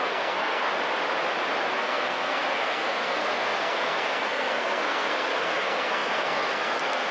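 Victoria Falls: water falling into the gorge, a steady rushing hiss that holds even throughout.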